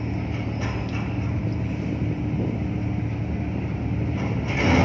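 Steady low drone of ship machinery, with several constant tones in it. About four and a half seconds in, a louder hissing swell rises and fades within a second.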